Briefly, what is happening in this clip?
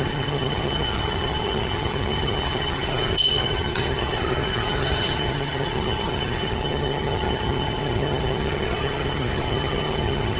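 Steady electrical hum of an induction cooktop running under a pan, with its cooling fan whirring.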